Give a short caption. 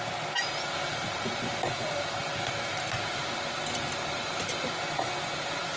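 Metal kitchen tongs clicking and clacking against a cooking pot and a pressure cooker's basket as oxtail pieces are lifted across, about six sharp clicks, one with a brief metallic ring, over a steady background hiss.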